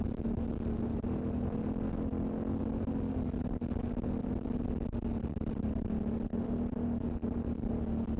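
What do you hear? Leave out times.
ATV engine running steadily under throttle.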